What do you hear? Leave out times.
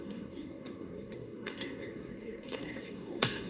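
Corrugated cardboard and a wooden ice-cream stick being handled and fitted together: soft rustles and a few small clicks.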